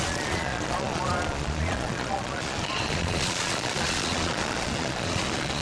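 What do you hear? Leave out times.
Heavy wind buffeting the microphone over the rush and slap of choppy waves on open water.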